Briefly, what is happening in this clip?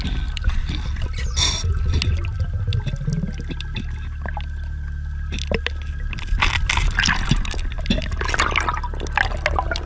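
Water noise heard through an underwater camera: a steady low rumble with scattered clicks, and several louder bursts of bubbling and splashing.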